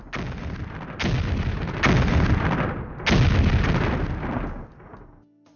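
A series of heavy booms, like explosions or artillery fire, about a second apart. Each starts suddenly and rumbles away slowly, and the run dies away near the end.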